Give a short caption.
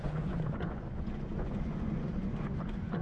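Mountain bike riding down a dirt singletrack: constant wind rush on the microphone over tyre noise, with frequent knocks and rattles from the bike over the rough trail.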